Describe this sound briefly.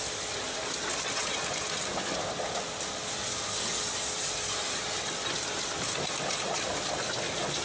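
Pressure-washer jet spraying water onto a stainless steel food-cutting machine.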